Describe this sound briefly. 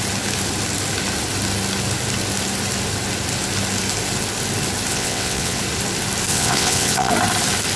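Sliced onion and garlic sizzling in a hot pan, stirred with a wooden spatula that scrapes and taps against the pan now and then.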